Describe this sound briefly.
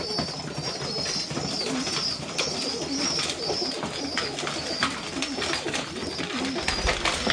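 Serbian Highflyer pigeons cooing, with a busy run of short, high repeated chirps and scattered clicks and scuffles.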